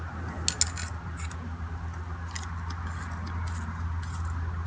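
Small hand tubing cutter being turned around a thin aluminium tube, with scattered light metallic clicks and scrapes as the cutting wheel scores it. A low steady hum runs underneath.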